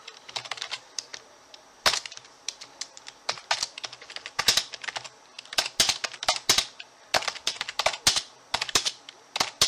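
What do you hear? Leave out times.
Typing on a computer keyboard: quick runs of key clicks in bursts.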